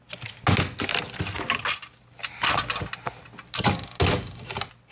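Partly filled plastic water bottle being flipped over and over, hitting a hard surface with a thud and a short clattering tumble every second or two.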